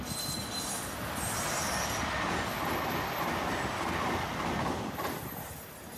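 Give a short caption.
A train running through the station, its wheels clattering over the rail joints and squealing.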